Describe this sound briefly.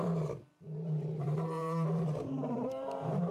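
Several male lions roaring together at close range.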